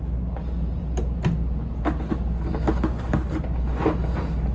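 Lidded pot of water at a boil on an electric cooktop: a steady low hum with scattered, irregular light ticks and taps.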